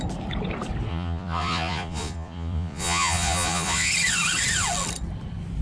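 Spinning reel being cranked hard while reeling in a hooked snook, whirring in short spells whose pitch rises and falls with the cranking speed. The longest spell comes about halfway through. Wind rumbles on the microphone.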